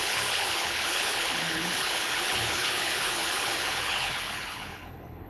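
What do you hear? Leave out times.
2-26 type rotary hammer with a flat chisel bit.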